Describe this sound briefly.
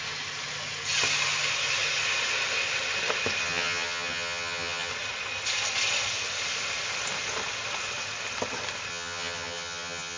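Clear plastic zip-top bag crinkling and rustling as it is handled.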